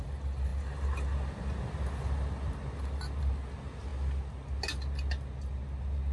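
Steady low rumble with a few small knocks as an aluminium kettle and a bottle are handled, and one sharp metallic clink about four and a half seconds in.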